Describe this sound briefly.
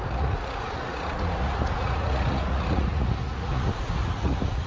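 Wind buffeting the microphone of a camera carried on a moving bicycle, a steady, uneven rumbling noise with road noise mixed in.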